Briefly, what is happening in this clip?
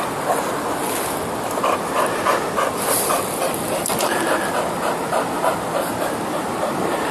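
Boxer dog panting rapidly.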